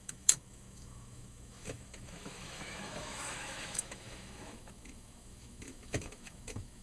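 Ampex 601 tape transport being handled and turned around: a sharp click about half a second in, a couple of seconds of scraping and rubbing as the heavy chassis is moved, then two knocks near the end, all over a steady low hum.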